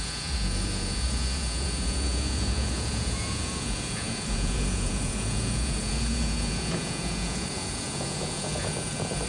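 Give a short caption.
Baldwin 2-8-0 steam locomotive standing with a loud, steady hiss of venting steam.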